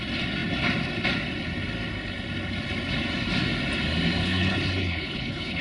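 Intermodal freight train's container wagons rolling away over the rails: a steady rumble with a few sharp wheel clicks over rail joints. A low hum swells briefly about two-thirds of the way through.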